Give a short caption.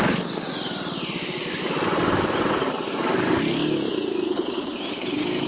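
Motorcycle engine running at low speed as the bike rides through shallow floodwater.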